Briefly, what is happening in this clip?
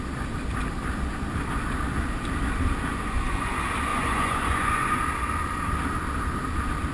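Wind buffeting the microphone of a camera on a moving road bike, with a low rumble of tyres on the road.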